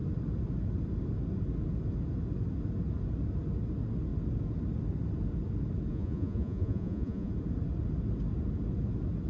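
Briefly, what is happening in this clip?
Boeing 737-700's CFM56-7 engines and rushing air, heard inside the passenger cabin on final approach: a loud, steady, low roar.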